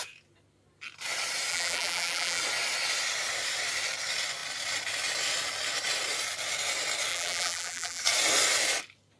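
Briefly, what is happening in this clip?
Aerosol can of paint stripper spraying.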